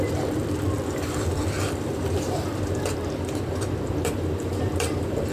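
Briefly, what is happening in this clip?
Steel ladle stirring chana dal in a pan, with several sharp clicks where it knocks against the pan's side.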